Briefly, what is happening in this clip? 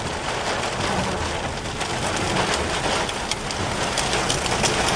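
Wind-driven sand pelting a car's windshield and body in a sandstorm, heard from inside the car as a steady dense hiss of striking grains.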